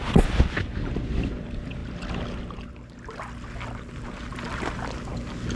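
Two sharp knocks about half a second apart, then faint handling noise with scattered small clicks.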